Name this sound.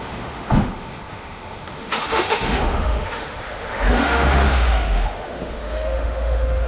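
vehicle engine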